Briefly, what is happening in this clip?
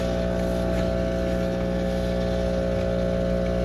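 Steady electrical hum of a running appliance.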